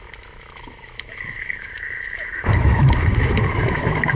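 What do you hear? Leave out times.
A diver's breathing regulator underwater.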